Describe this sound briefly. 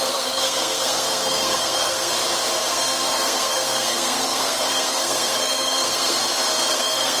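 Small gantry CNC router running a job: its spindle motor whirs steadily with a thin high whine as the cutter mills the workpiece.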